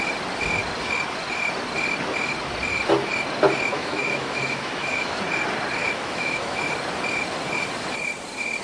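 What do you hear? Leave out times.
Crickets chirping steadily at night in an even, regular pulse. A few faint knocks sound over it.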